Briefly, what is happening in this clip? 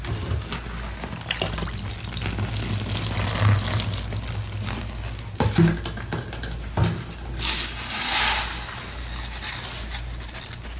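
Soapy sponges squeezed by gloved hands in thick foamy cleaning solution: wet squelching and crackling foam that comes in irregular surges, with a few sharper knocks.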